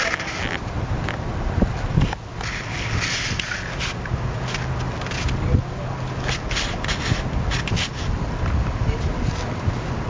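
Wind on a handheld camera's microphone with scraping, crackling handling noise and scattered short clicks.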